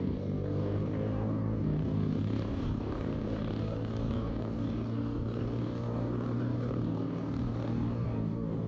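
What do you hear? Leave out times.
Honda Grom's small single-cylinder engine idling.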